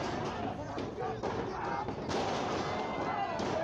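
Wrestlers' bodies slamming onto the hollow wooden ring, a loud booming bang about two seconds in and a smaller one at the start, over spectators shouting.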